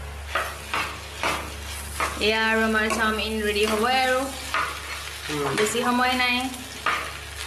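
Chicken chow mein sizzling in a kadai as a metal spatula stirs and scrapes the noodles, with several short clanks of the spatula against the pan. Twice in the middle a longer wavering pitched sound stands out above the stirring.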